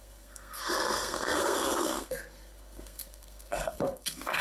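A person taking a long, noisy slurping sip of fizzy cola from a glass mug, followed by a few clicks and a knock as the glass is set back down on the table, and a short breathy sound near the end.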